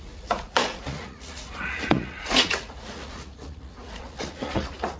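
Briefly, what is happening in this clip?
Irregular knocks and clanks of sheet-metal gutter pieces being handled and fitted.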